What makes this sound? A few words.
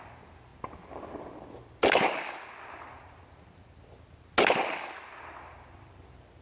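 pistol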